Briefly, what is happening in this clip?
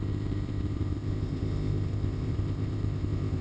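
Motorcycle engine running steadily while riding, loud and close to the microphone.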